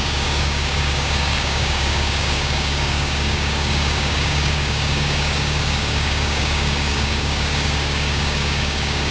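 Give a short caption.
Piper PA-28's piston engine and propeller droning steadily in flight, heard inside the cabin.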